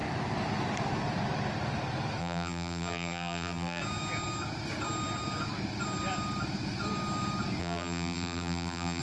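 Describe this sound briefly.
Fire engine's diesel engine running while it backs up.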